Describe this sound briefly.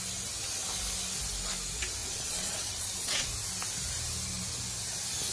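Aerosol spray paint can hissing steadily as paint is sprayed onto a plastic bumper grille, with a few brief clicks along the way.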